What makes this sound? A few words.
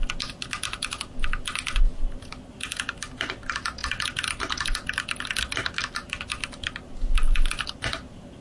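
mechanical keyboard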